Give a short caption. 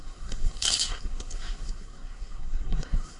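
Hand handling noise as Kapton-taped copper field windings are pushed and fitted into a steel electric motor housing: rubbing and scraping in several stretches, with a few sharp clicks of metal against metal.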